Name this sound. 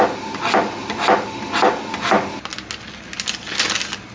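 frying pan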